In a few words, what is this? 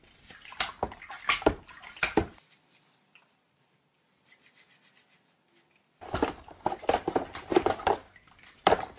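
scrubbing in water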